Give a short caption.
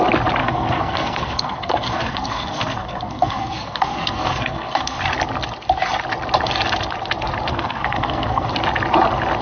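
Pot of chicken rice porridge boiling on the stove, bubbling steadily with frequent clicks and knocks.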